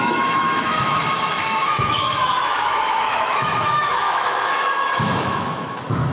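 A volleyball bouncing on a sports-hall floor several times, with voices in the hall.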